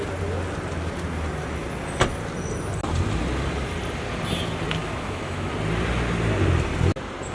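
Car engine running steadily close by, with one sharp clunk about two seconds in as the car door shuts. The engine grows louder near the end, then the sound cuts off suddenly.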